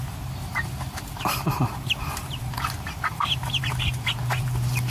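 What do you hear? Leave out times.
Young chickens (seven-week-old pullets) peeping and chirping in short, scattered calls, some gliding in pitch, over a faint steady low hum.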